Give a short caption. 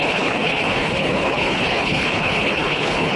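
Steady, even background noise of a large, busy bus-terminal concourse, with no distinct events standing out.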